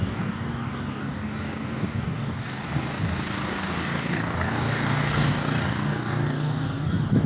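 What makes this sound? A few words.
vehicle engine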